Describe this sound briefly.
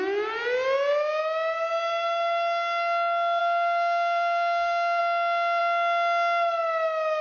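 Federal Signal STH-10A electromechanical warning siren sounding its daily noon test.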